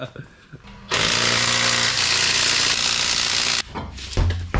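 Impact wrench running in one steady burst of about three seconds, hammering loose a front wheel's lug nuts, then stopping abruptly.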